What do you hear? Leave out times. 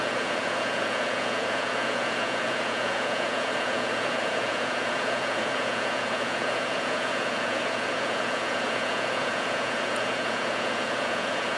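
Soldering fume extractor's fan running steadily: an even rush of air noise with a faint steady whine in it.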